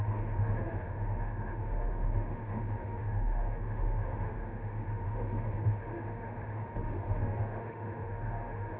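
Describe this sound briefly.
Steady rumble of a ride-on miniature railway train rolling along the track, its wheels running on the rails close to a camera mounted low on the caboose.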